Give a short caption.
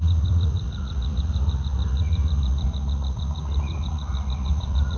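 Outdoor ambience of a steady high, evenly pulsing insect trill over a low wind rumble on the microphone, with a few short chirps from birds or frogs.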